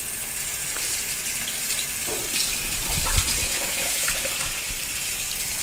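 Kitchen faucet running into a sink while a bottle is rinsed out under the stream, with a couple of light knocks about halfway through.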